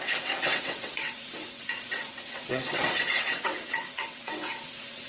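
Sliced onions sizzling in butter in a frying pan over less than medium heat, stirred with a spoon that scrapes and taps against the pan. The stirring stops near the end, leaving only the steady sizzle.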